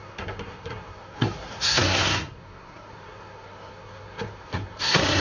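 Cordless drill-driver driving screws into wood, in two short runs: a brief one about one and a half seconds in and a longer one about five seconds in, with a few small knocks and clicks before each as the screw and bit are set.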